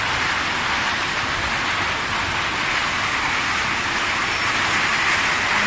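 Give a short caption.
Steady rain, an even hiss.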